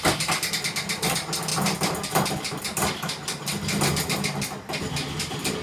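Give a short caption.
Winch hauling a home-made bed-frame lift platform upward under a test load of about 400 pounds of batteries and logs.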